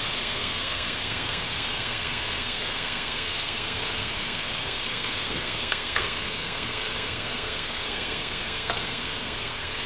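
Ground beef sizzling steadily in a hot cast iron skillet, with a couple of faint ticks.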